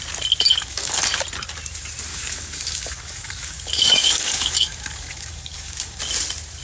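Dry grass, twigs and brush rustling and crackling in irregular bursts as someone pushes through undergrowth, loudest at the start and about four seconds in, with short light metallic jingles in several of the bursts.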